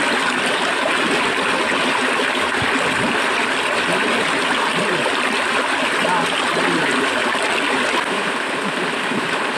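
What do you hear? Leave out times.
River water rushing and gurgling steadily.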